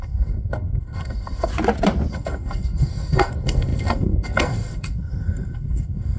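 Hard plastic seat of a child's ride-on quad being lowered and pressed into place, giving a series of clicks and knocks; the two loudest clunks come about three and a half and four and a half seconds in, over a low rumble.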